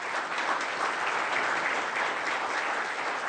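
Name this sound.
audience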